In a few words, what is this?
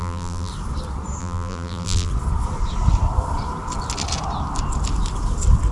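fish unhooking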